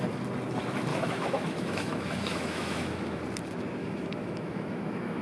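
Steady low rumble and hiss with a faint low hum underneath, with no clear single event.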